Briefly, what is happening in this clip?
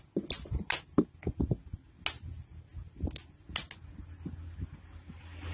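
Sharp plastic clicks and snaps as the Oppo 3001's white plastic frame is handled and pressed onto the phone, several single clicks spaced irregularly.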